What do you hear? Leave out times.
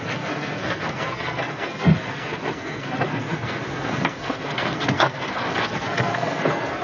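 Automatic car wash heard from inside a Jeep's cabin: water spraying and washing equipment beating on the body and glass in a steady rushing patter, with a couple of sharp thumps.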